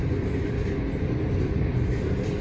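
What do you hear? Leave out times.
Glass-walled passenger lift descending: a steady hum and rumble of the car running down its shaft.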